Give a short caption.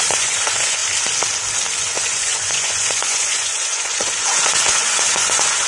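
Pieces of aar catfish frying in hot mustard oil in a kadai: a steady sizzle with scattered crackling pops.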